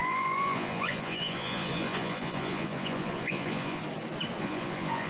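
Young macaque crying: a rising whimpering coo in the first second, then a string of high-pitched squeals and short, sharp screeches. These are distress cries of a youngster whose mother no longer lets it nurse.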